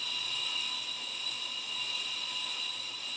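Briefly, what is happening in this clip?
Brake lathe spinning a Toyota Fortuner disc brake rotor while the cutting bit skims its face: a steady high-pitched squeal over the machine's low running hum.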